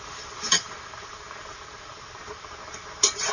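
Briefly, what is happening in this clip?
A few sharp clinks of a metal spoon against a kadai as kofta balls go into the curry gravy.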